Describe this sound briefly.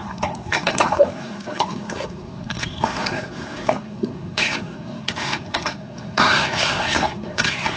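Metal ladle clinking and scraping against an aluminium cooking pot while stirring a thin, liquid beef curry.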